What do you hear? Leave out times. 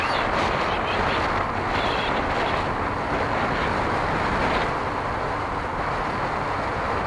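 Wind and road noise from a vehicle travelling at speed.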